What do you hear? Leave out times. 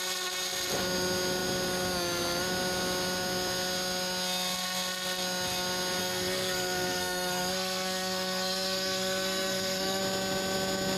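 Bixler 2 RC foam plane's electric brushless motor and pusher propeller, heard from a camera on board: a steady whine that steps in pitch a few times as the throttle changes.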